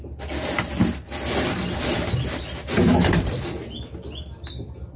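Black-naped oriole fluttering and flapping its wings in a wire cage, a rustling flurry of about three seconds that is loudest near the middle, followed by a few light taps.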